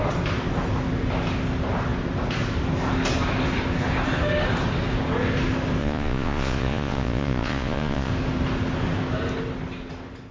Calgary +15 Canterra bridge
sound of the bridge on the +15 walkway
Alberta, Canada